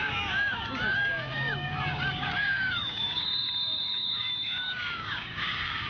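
Football spectators yelling and cheering, many voices at once, with a steady high whistle blast about two and a half seconds in held for two seconds: a referee's whistle stopping the play.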